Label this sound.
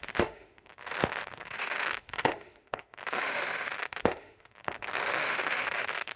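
firework cake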